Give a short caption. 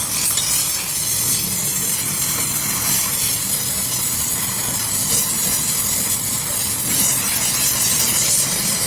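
Oxy-fuel cutting torch hissing steadily as its flame cuts into the metal hub of a gear.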